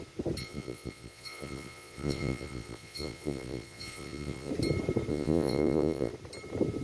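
Italian level crossing warning bell ringing, a repeated ding about once a second, the sign that the crossing is active and a train is due. Under it runs an uneven low rumble, loudest in the middle.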